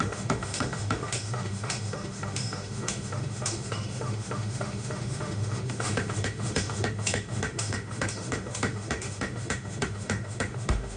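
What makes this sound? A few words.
power hammer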